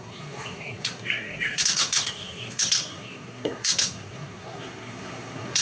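White-rumped shama giving short, harsh call notes in scattered bursts, a quick cluster of them about two seconds in, with a brief warbled note near the start.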